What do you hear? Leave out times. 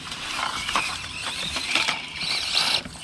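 Axial SCX24 1/24-scale RC crawler's small electric motor and geared drivetrain whirring on and off as it crawls over rocks and dry leaves, with short clicks and scrapes from the tyres and chassis on stone and leaves.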